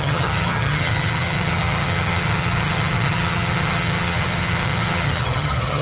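Chevrolet Cruze's 1.6-litre F16D3 E-TEC II 16-valve four-cylinder engine revving up to about 3000 rpm and held there steadily, then dropping back toward idle near the end.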